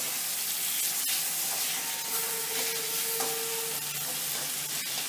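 Chopped tomatoes frying with onions and spices in hot oil in a steel kadai, sizzling steadily while a spatula stirs them, with a few sharp taps of the spatula against the pan.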